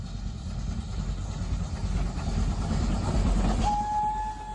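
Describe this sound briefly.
Steam locomotive dressed as Thomas the Tank Engine running past close by, its rumble growing louder as it comes near.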